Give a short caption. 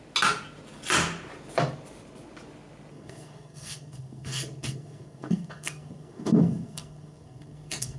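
Scattered clicks, taps, knocks and rubbing from hands and small tools handling the workpiece and parts on a 3D printer's aluminium frame and bed.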